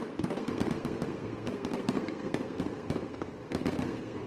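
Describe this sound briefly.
Fireworks going off in a dense, unbroken barrage.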